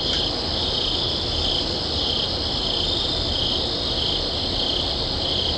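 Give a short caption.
A night chorus of insects: steady, high, cricket-like chirping with a regular pulse. No owl calls stand out.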